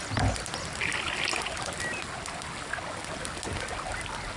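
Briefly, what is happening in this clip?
Creek flowing steadily with birds chirping and a campfire's sharp crackles and pops.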